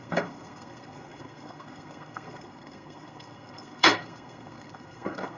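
Pot of hot corn soup bubbling gently just after the heat is turned off. Three short, sharp sounds come as strips of cheese are laid into it, the loudest just after four seconds in.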